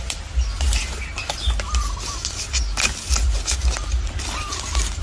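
Scattered sharp knocks and clicks over a low rumble, from a clamped wooden workpiece being handled and set in place.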